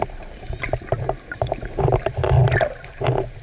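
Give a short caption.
Muffled underwater sound from a camera in a waterproof housing carried by a swimming snorkeler.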